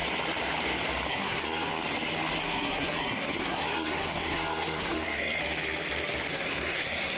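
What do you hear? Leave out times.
Sikorsky UH-60L Black Hawk helicopter, with a four-blade main rotor and twin General Electric T700 turboshaft engines, running loud and steady as it flies in close and hovers low over the landing zone.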